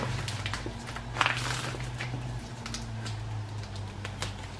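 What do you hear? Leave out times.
Woven plastic feed bag rustling and crinkling as it is folded and handled.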